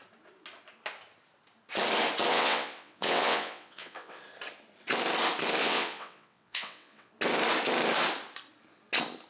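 Ingersoll Rand 231 half-inch pneumatic impact wrench, rebuilt with a six-vane rotor and ported, triggered in four loud bursts of about a second each, with a shorter burst near the end. It runs on an air tank that the owner reckons is down to about 50 PSI.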